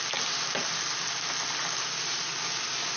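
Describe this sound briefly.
Diced chicken and bell peppers sizzling steadily in melting butter in a nonstick frying pan while being stirred with a slotted spatula.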